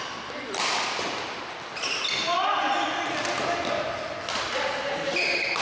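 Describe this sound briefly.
Badminton doubles rally.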